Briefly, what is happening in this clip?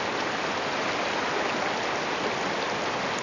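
Shallow river rapids rushing over rocks close to the microphone: a steady, even rush of water.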